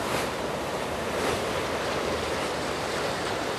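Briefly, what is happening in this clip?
Boat engines running over choppy, splashing water, with wind buffeting the microphone.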